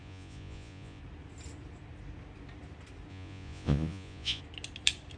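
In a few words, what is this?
gun handling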